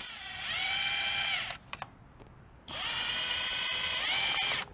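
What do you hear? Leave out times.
Kobalt brushless cordless drill spinning spark plugs out with an extension and spark plug socket.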